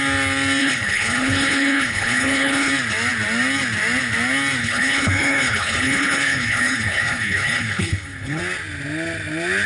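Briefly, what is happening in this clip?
1997 Polaris Indy RMK 700 snowmobile's two-stroke engine revving under way.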